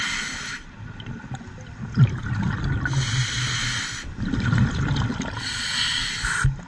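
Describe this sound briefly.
A scuba diver breathing through a regulator underwater.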